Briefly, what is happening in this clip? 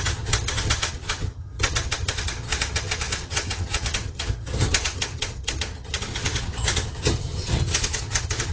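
Fast, continuous typing on a 1958 Royal FP manual standard typewriter: a rapid, steady stream of key strokes.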